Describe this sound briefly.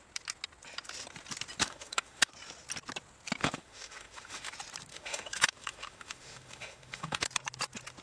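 Metal clicking and clanking as the shoes and coil return springs of a Triumph/BSA drum brake are handled and worked into place on the backing plate: many sharp clicks at uneven intervals.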